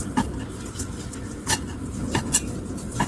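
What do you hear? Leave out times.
Wooden chopsticks and a wooden spoon tossing and stirring sauce-coated shredded dried squid in a pan: repeated taps and scrapes of wood against the pan with a rustle of the shreds.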